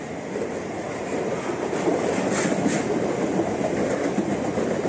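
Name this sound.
freight train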